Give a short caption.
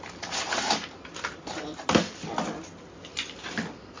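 Cardboard and paper parcel wrapping rustling and crinkling as it is handled and cut open, with scissors snipping and scattered small knocks.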